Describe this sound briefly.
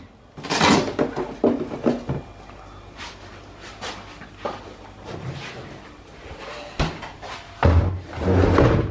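A chest freezer lid is opened and a plastic cooler holding a block of part-frozen water is lifted out. Bursts of handling noise, rubbing and knocks.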